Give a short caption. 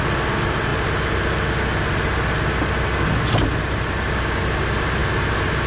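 JCB Fastrac 1125 tractor engine running steadily, heard from inside the cab.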